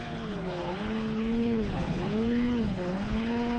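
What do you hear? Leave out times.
Electric motor and propeller of an FMS 2000mm de Havilland Beaver RC model plane in flight, a steady hum whose pitch rises and falls several times as the throttle changes. It grows louder as the plane comes closer.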